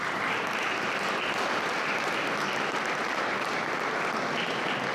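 An audience applauding with dense, steady clapping.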